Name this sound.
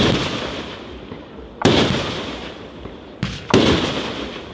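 fireworks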